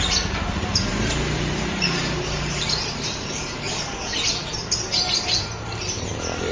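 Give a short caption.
Small birds chirping repeatedly in short high calls.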